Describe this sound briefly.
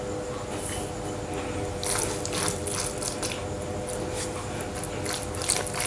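Fingers working raw chicken pieces with a garlic-coriander paste in a bowl: a run of soft wet squelches and small clicks.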